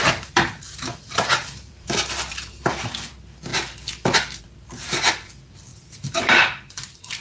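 Hands and a metal bench scraper working a sheet of cookie dough on baking paper: a run of short scraping and patting strokes about every half second as the edges are pressed square, with one louder stroke about six seconds in.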